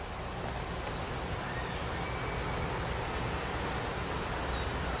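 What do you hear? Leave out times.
Approaching diesel freight locomotive, a low steady engine rumble that grows slowly louder, with a few sharp clicks.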